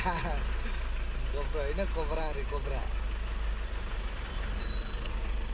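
Steady low rumble of a vehicle's engine and tyres heard from inside the cab while driving in traffic, with short bursts of voices or laughter.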